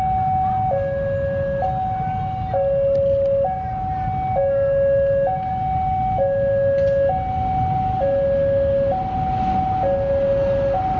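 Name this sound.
crossing alarm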